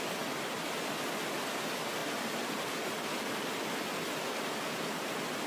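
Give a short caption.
Mountain river rushing over rocky rapids and small waterfalls: a steady, unbroken rush of water.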